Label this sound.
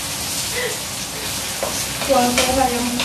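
frying pan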